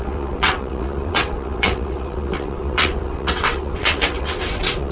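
Small metal wood screws clicking against each other as they are picked out of a pile by hand: faint, irregular light clicks that come faster about four seconds in.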